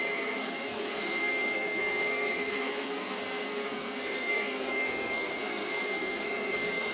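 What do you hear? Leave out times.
Hoover SteamVac Dual V carpet cleaner running steadily, its suction motor pulling cleaning solution back out of the rug. A steady high whine sits over the rush of air.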